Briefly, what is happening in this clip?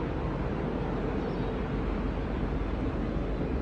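Jet engines of an Airbus A320-family airliner on short final, just above the runway before touchdown: a steady, even roar with a low rumble and a faint hum.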